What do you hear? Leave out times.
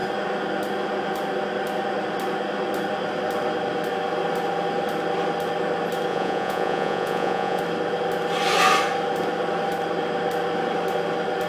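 Stick arc welding on a steel pipe: a steady electric hum from the welding machine.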